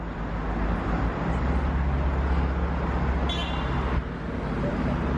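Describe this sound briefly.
Double-decker bus in motion: its engine hums steadily under constant road and traffic noise, the hum shifting in pitch a couple of times.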